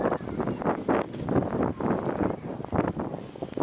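Footsteps crunching on packed, frozen snow at a walking pace, about two to three steps a second.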